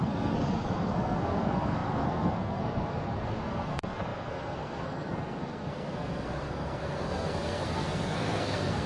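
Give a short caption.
Car driving through city streets: steady engine and road noise with surrounding traffic.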